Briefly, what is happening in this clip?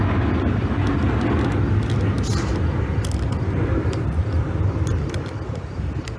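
Jet airliner flying past.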